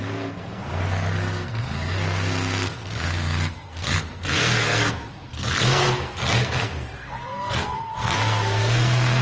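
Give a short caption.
Monster truck engine revving hard in repeated surges as the truck drives on the dirt.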